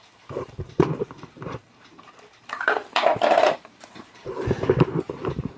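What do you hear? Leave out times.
Handling noise from a Cardinal Quartz folding travel alarm clock: its plastic clock body clicks and scrapes against the case as it is pushed and folded into place and set down on a wooden floor.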